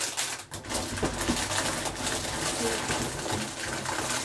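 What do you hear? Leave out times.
Plastic blind-bag packets and toy boxes rustling and crinkling as a hand rummages through a box full of them: a continuous crackle.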